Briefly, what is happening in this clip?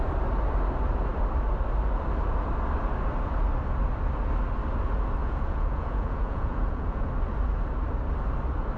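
Steady road and engine noise inside a car cruising at freeway speed: an even low rumble with tyre hiss over it.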